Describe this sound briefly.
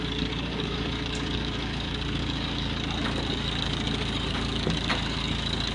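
Diesel engines of a crane and backhoe running steadily while the crane hoists a soil-filled car by a chain. Scattered cracks and creaks come from the strained, crushed car body.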